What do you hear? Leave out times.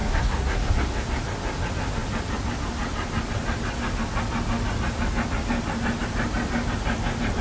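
Brienz Rothorn Bahn rack-railway steam locomotive's exhaust blasts, a fast, even chuff as it works hard up the steep grade.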